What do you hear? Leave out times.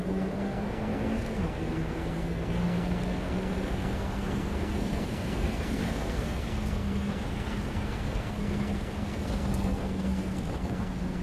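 Lotus Elise Series 3's four-cylinder engine pulling hard on a track lap, heard from the open cockpit with wind rushing over the microphone.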